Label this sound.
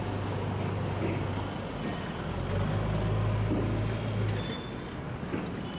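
backhoe loader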